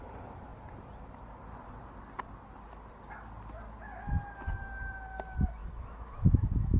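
One long animal call, a single held note drifting slightly down, about a second and a half long, starting about four seconds in. Loud low thumps and rumbling follow near the end.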